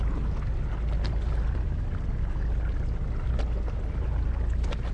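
Wind buffeting the microphone on an open boat at sea, a steady low rumble, with a few light clicks scattered through it.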